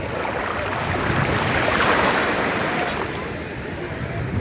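Small sea waves lapping and washing through the shallows, swelling about two seconds in and then easing off.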